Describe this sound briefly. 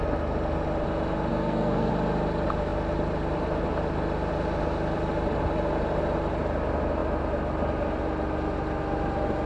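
Suzuki DL650 V-Strom's V-twin engine running steadily under way through a titanium Akrapovic exhaust.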